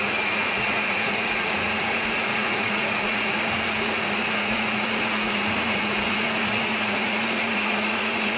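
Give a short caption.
Ninja countertop blender running steadily, puréeing a cooked tomato and cashew sauce until smooth. It makes a loud, even whine over a steady low hum.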